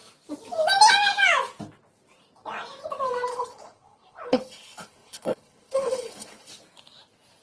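A girl's high-pitched squealing and whining cries mixed with laughter, four separate cries; the first and longest rises and then falls in pitch.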